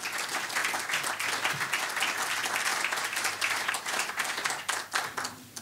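Audience applauding: many people clapping at once, dying away about five and a half seconds in.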